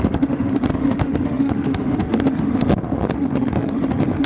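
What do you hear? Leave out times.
Steady rush of wind and road noise picked up by a camera mounted on a road bike riding at about 35–40 km/h, with a constant low drone and scattered small clicks.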